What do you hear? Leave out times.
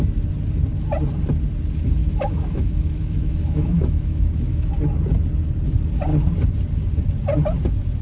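Inside a car moving on a snow-covered road: a steady rumble of engine and tyres.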